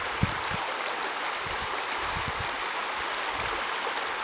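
Steady rushing of a shallow, clear trout stream flowing over a gravel bed, with a few soft low bumps.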